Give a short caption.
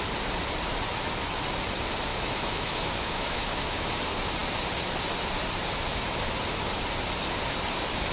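Typhoon wind blowing through a deciduous forest, a steady rustling of leaves in the trees.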